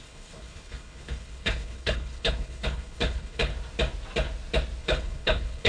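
Ratchet wrench clicking in an even rhythm, about three clicks a second, each with a short metallic ring, as it is worked back and forth on a fastener in the car's engine bay. The clicking starts about one and a half seconds in and stops shortly before the end.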